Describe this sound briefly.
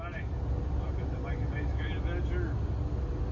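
Steady low road and engine rumble inside a vehicle's cab at highway speed.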